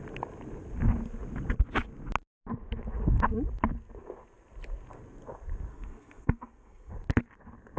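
Muffled underwater sound picked up by a camera held below the surface: low water movement with irregular clicks and knocks as the camera housing is handled and bumps about. The sound drops out completely for a moment about two seconds in.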